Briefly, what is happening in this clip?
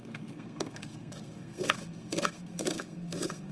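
Chef's knife chopping savoy cabbage on a plastic cutting board.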